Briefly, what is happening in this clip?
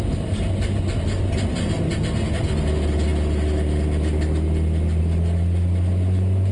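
BMW M3 race car's engine heard from inside the cockpit, cruising at low revs.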